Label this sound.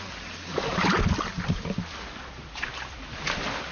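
water splash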